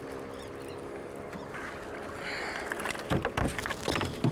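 About three seconds of faint steady background, then a run of sharp, irregular knocks and thumps as a hooked speckled trout is swung aboard a fishing boat and flops on the deck.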